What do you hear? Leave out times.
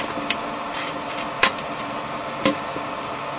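Plastic 3x3 puzzle cube turned by hand to work in freshly sprayed Jig-a-loo silicone lubricant, a cube noted as stiffer than the others: a clicking of the turning layers.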